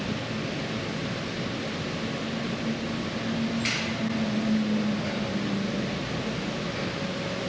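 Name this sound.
machine hum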